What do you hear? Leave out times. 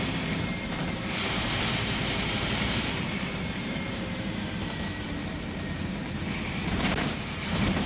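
Scania N230UB single-deck bus heard from inside the saloon while under way: its diesel engine runs continuously over road noise and body rattles, its note shifting as it goes.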